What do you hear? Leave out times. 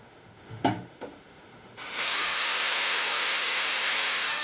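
A few handling knocks as an electric drill is plugged into a 12 V DC-to-AC power inverter.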